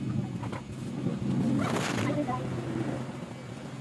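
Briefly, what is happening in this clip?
Street-side shop ambience: traffic on the road outside and indistinct voices over a steady low hum.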